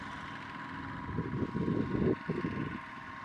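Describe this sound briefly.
Two-wheel walking tractors' diesel engines running steadily as they haul trailers of rice sacks through mud, with a few short low thumps.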